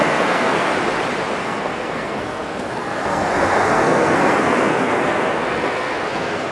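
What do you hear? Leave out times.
North Sea surf breaking on a sandy beach.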